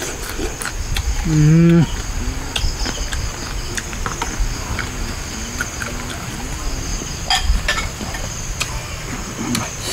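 Someone eating small cooked crabs by hand: scattered crunching, chewing and smacking clicks, with a short hummed "mm" that rises in pitch about one and a half seconds in, the loudest sound. A steady high chorus of night insects runs underneath.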